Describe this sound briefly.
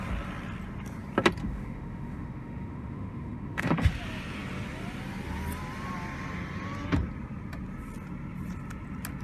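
Cabin sound of a BMW 523i (E39) with its 2.5-litre straight-six idling: a steady low hum. Over it come a run of sharp plastic clicks from the car-phone handset and console switches being handled.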